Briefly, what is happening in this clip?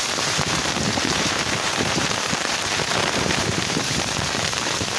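Heavy cyclone rain pouring down in a steady, dense hiss.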